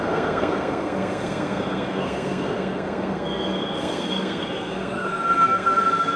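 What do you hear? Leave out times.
New York City subway train moving through the station.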